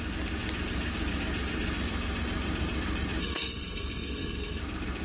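A single shot from an air rifle, one sharp crack about three seconds in, over the steady low hum of an idling vehicle engine.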